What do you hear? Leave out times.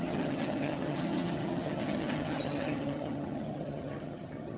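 Mercedes-Benz Citaro Facelift city bus engine running while the bus stands at a stop.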